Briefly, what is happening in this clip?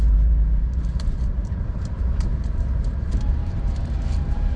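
Car heard from inside the cabin while driving slowly: a steady low rumble of engine and tyres, with scattered light clicks and rustles.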